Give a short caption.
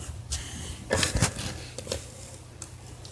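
Handling noise: irregular scratchy rustling and scraping of cloth.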